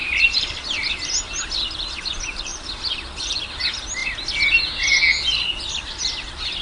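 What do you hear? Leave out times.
Several small birds chirping and singing over one another, a busy scatter of quick high notes and short phrases that keeps on throughout, over faint steady background noise.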